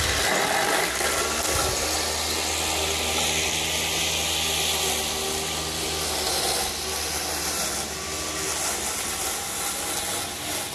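Small electric motors of a remote-controlled lawn mower running with a steady hum as it drives over grass, its 775 drill motor spinning 3D-printed blades; the hum fades in the last few seconds. Wind gusts buffet the microphone at the start and near the end.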